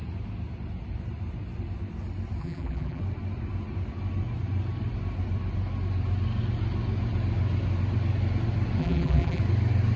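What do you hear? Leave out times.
An approaching freight train's diesel locomotives rumble, growing louder as they near.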